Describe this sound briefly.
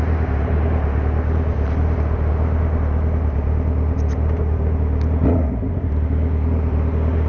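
Motorcycle engine running steadily under way, heard from the bike itself with wind rushing over the microphone.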